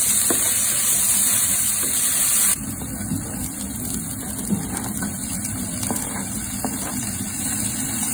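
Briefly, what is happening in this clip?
Sliced ginger and onion sizzling in hot oil in a nonstick wok, stirred with a wooden spatula that taps and scrapes the pan.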